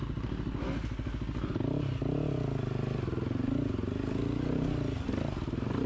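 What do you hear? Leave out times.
Off-road trail motorcycle engine revving up and down again and again as the bike is ridden, with some clatter.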